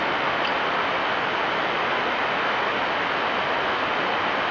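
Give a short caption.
Steady outdoor hiss, like wind or forest background noise on the microphone, with a faint click or two.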